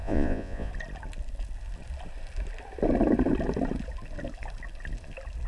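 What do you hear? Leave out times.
Water gurgling and sloshing around an underwater camera, over a steady low rumble with scattered small clicks.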